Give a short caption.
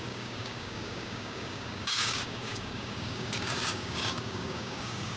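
Steady background hum and hiss, with light clicks and scrapes of a wooden chopstick stirring sugar in a small metal dalgona ladle over a portable burner.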